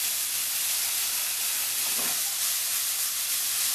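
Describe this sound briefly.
Minced meat sizzling steadily in a nonstick frying pan as it is stirred and broken up with a wooden utensil, with a few short clicks of the utensil against the pan.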